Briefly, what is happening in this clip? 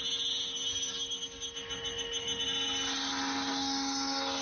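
Five-axis CNC machine spindle running at speed as the head moves along a large plastic part.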